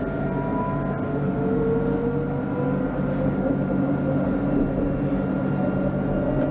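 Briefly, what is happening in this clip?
Alstom Citadis 302 low-floor tram running along its track, heard from the front cab.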